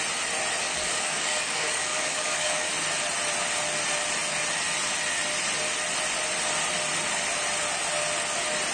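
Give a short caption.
An electric angle grinder winds down with a falling whine.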